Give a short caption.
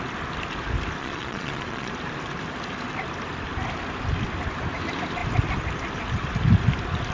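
Wind on the microphone: a steady rushing hiss with irregular low rumbling gusts.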